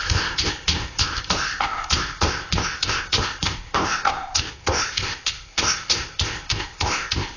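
Rapid, even chopping of food with a knife on a cutting board, about four to five strokes a second.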